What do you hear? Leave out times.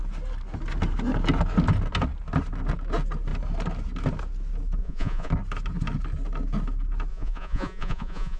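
Plastic dashboard trim panels of a Fiat Ducato being refitted by hand: scattered clicks, knocks and rattles of hard plastic being pushed and clipped into place, with a steady low hum underneath.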